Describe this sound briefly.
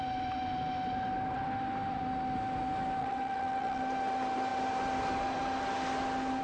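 FPV drone motors whining at a near-steady pitch over a constant rushing noise.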